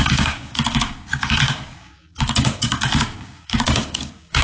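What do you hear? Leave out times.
Computer keyboard typing: quick runs of keystrokes broken by short pauses.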